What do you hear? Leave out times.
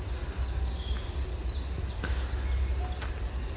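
Small birds singing and chirping in woodland.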